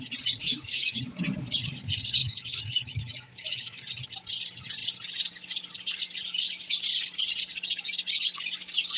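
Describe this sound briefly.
A flock of small pet parrots, budgerigars and lovebirds, chattering and chirping without a break.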